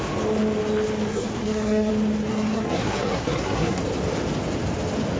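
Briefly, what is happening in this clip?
Freight train of autorack cars rolling past, with the steady rumble and clatter of wheels on rail, a few clanks, and thin whining tones that come and go.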